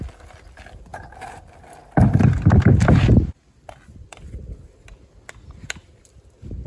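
Stones being handled during wall building: a loud, rough scraping clatter about one and a half seconds in that lasts over a second, then scattered light taps and clicks.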